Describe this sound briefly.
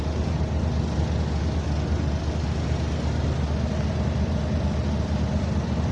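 Steady running noise of bus HV115, heard from inside the cabin: an even low drone with a faint steady whine above it, unchanging throughout.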